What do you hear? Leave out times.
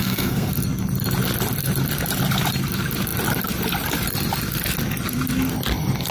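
Water splashing and sloshing at the bank edge as a catfish is brought in and landed, with many sharp knocks and rustles from handling.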